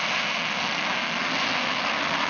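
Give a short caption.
Panavia Tornado's twin RB199 turbofan jet engines running steadily and loudly as the jet taxis on the runway before take-off.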